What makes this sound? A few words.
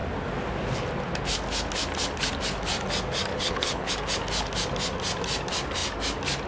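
spray bottle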